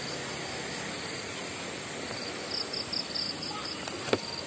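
Insects chirping in short repeated pulses over a steady outdoor hiss, with a single sharp click about four seconds in.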